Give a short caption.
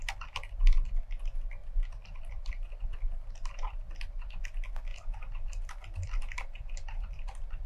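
Fast, continuous typing on an FL Esports CMK75 mechanical keyboard fitted with fully lubricated silent Lime switches: a dense run of quick keystrokes, extremely low-noise.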